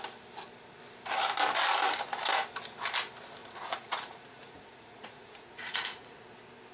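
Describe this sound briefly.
Small brass clock parts clinking and rattling in a plastic parts tray as it is handled and searched: scattered light clicks.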